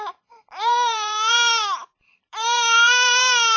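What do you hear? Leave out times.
A baby crying: a long string of wailing cries with short breaks between, some drawn out and some brief, each wavering up and down in pitch.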